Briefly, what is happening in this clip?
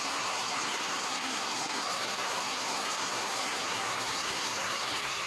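Laminating machine running steadily as its rollers wind printed vinyl wrap film, a continuous even mechanical noise.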